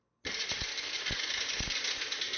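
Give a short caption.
Small electric personal blender grinding chunks of chaga mushroom.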